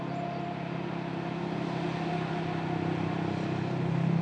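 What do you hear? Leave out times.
A motor vehicle passing on the road.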